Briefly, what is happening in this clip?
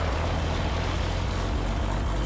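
An Extra 330LX's Lycoming AEIO-580 six-cylinder engine and propeller running steadily, a constant low drone.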